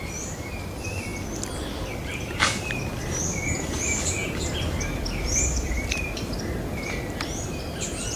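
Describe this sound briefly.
Outdoor ambience of many birds chirping and calling, short overlapping chirps repeated throughout, over a steady low rumble.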